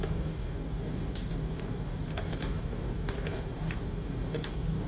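Light, irregular taps and clicks of typing over a steady low hum in the room.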